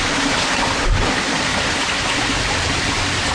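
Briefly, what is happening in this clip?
Steady hiss of water.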